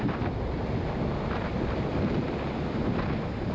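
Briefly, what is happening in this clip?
Wind rushing and buffeting over the camera microphone on a moving motorcycle, with a steady hiss of tyres on a wet road underneath.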